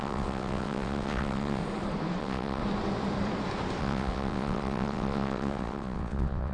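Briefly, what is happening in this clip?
Mountain bike being ridden over a rough trail.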